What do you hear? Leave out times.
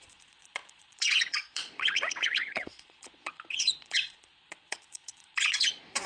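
A budgerigar chattering up close: runs of fast warbling chirps mixed with sharp clicks, broken by short pauses.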